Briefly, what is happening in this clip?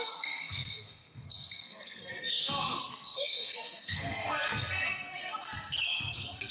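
A basketball dribbled and bouncing on a hardwood gym floor during play.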